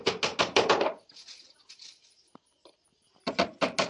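Rapid hammer blows on a plywood board, about six or seven a second, in two runs: one lasting about a second at the start, and another starting just before the end.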